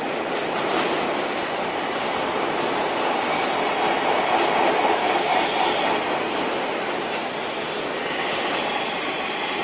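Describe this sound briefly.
Tokyo Metro 16000 series electric train running past at close range, with a continuous rumble of wheels on rail.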